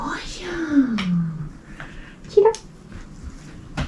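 Soft, half-whispered praising speech to a dog, with a long falling drawn-out syllable in the first second or so and a short higher utterance near the end.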